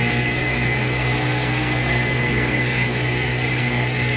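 Fire truck's diesel engine running steadily, a loud, constant low hum.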